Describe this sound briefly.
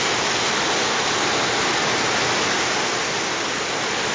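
Trümmelbach Falls, glacial meltwater plunging through a gorge inside the rock, making a steady, dense rush of falling water and spray.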